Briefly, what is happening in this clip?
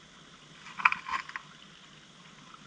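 Irregular clicks and knocks.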